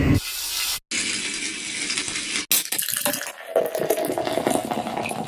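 Cut-together kitchen sounds: a gas stove burner lighting with a brief rush of flame, a steady hiss for about a second and a half, then beer poured from a can into a glass, splashing and gurgling for about three seconds.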